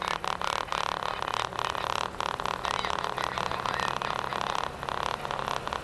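Modified UAZ off-roader on 50-inch tyres driving steadily on wet asphalt. The engine runs evenly under a constant tyre hum, with many small knocks and rattles.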